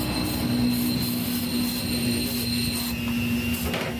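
Aerosol CVT cleaner sprayed in a series of short hissing bursts onto a scooter's open CVT belt and pulley area to flush off dirt, over a steady background hum with a low drone.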